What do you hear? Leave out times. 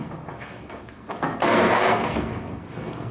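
Cardboard box and clear plastic packaging being handled: the plastic inner tray scrapes and rubs as it is slid out of the cardboard box, in several bursts.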